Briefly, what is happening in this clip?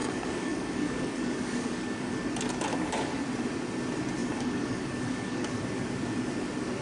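Hollow knocks and clatter as the lower half of a plastic air filter housing is set into place in the engine bay.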